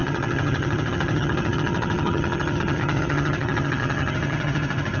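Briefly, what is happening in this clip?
Freshly rebuilt Suzuki LT80 quad's small single-cylinder two-stroke engine idling steadily, just started on its electric starter.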